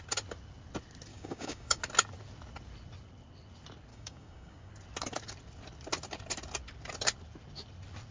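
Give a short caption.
Small metal washers and fasteners clinking and tapping as they are picked up and handled, in scattered light clicks over a low steady hum.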